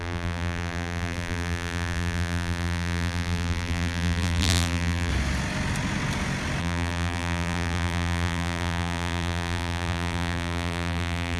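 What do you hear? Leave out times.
Diesel engines of Kubota mini excavators and a wheel loader running with a steady low drone.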